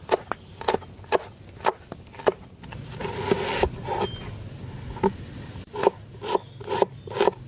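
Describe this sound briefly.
Wide-bladed kitchen knife chopping vegetables on a wooden cutting board.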